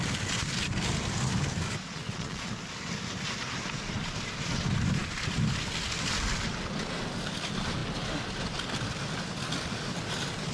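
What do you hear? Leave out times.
Skis and a loaded pulk sled sliding and scraping over packed snow, with wind rumbling on the microphone.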